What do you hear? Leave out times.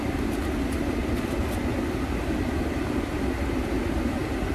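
Steady car noise heard from inside the cabin, a constant low rumble of engine and road with no change in level.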